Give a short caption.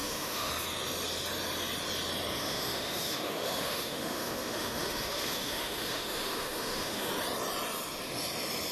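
Oxyfuel torch flame running with a steady, even hiss while brazing rod is fed into a crack in a cast iron pump housing.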